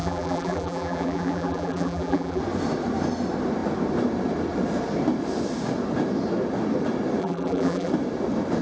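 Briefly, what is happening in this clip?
Class 67 diesel locomotive's EMD two-stroke V12 engine running with a steady low drone as the train approaches and passes.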